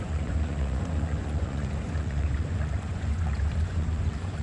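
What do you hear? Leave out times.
Steady low rumble of wind buffeting the microphone, over a faint even hiss of river water.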